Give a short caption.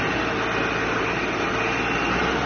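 Diesel engine of a compact four-wheel-drive backhoe loader running steadily under load as it drives and pushes gravel with its front bucket. Its note shifts a few times as it works.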